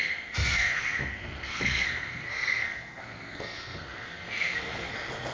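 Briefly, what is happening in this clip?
Wood-rails calling.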